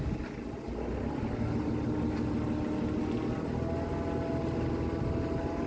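TCM forklift's engine running steadily under the load of a heavy machine, its note rising slightly about a second in.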